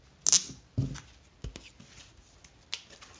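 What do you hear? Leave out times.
Cardboard backing boards and a rigid mailer being handled as a comic is worked out of its packing: a string of short, irregular scrapes, rustles and taps.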